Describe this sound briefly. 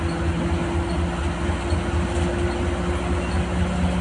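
Bus engine and drivetrain heard from inside the cab while under way.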